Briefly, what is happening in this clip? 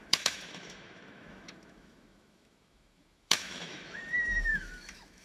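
Shotgun shots over open water.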